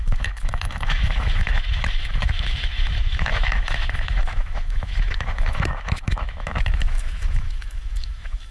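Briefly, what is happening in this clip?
Rumble and wind buffeting on an action camera strapped to a small dog's back as the dog moves about, with scattered sharp clicks and rattles from the mount and harness.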